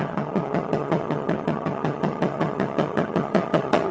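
Electric can opener running as it cuts around the rim of a can of black beans: a steady motor hum with even ticking, about six or seven ticks a second, as the can turns.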